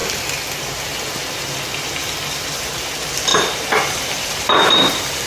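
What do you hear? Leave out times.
Ice apple pieces frying in a stainless steel pan with a steady low sizzle, while a steel spoon stirs and scrapes them, clicking against the pan.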